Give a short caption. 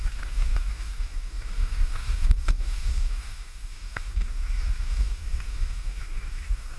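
Wind from downhill speed buffeting a GoPro camera's microphone.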